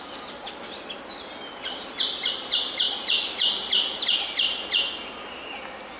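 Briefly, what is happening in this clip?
Birds calling and singing, a mix of chirps and whistles.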